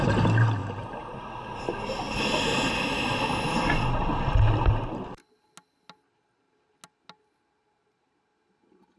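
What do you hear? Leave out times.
Scuba exhaust bubbles heard underwater: two long bursts of bubbling rush.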